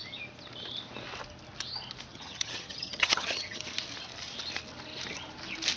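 Small birds chirping now and then over a light rustling, with scattered sharp clicks and crackles, the loudest just after the middle.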